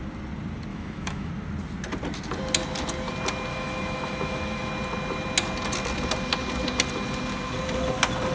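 HP Color LaserJet CP1025nw laser printer starting to print a report after its report button is pressed. A few clicks come first, then about two and a half seconds in its motors start a steady whine, with sharp clicks now and then.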